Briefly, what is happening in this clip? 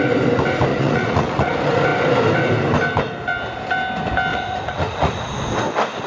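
JNR KiHa 40 and KiHa 54 diesel railcars of a three-car train running past close by, wheels clicking over the rail joints, while a level-crossing bell rings in short repeated tones.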